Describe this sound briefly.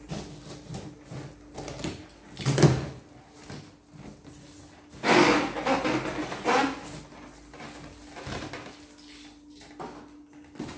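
Plastic wrapping and cardboard packing being handled and pulled out of a shipping box: irregular rustling with a few knocks.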